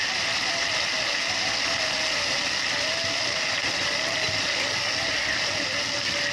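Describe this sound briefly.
Ground red chili paste sizzling loudly as it hits hot frying oil in a stainless-steel wok. The sizzle starts suddenly and eases off slowly.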